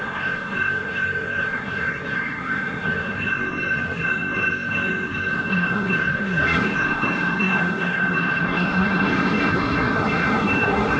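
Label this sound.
crossing bell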